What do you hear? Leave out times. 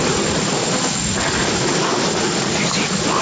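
A steady, high-pitched drone of insects in dry bush, with a few faint ticks and rustles.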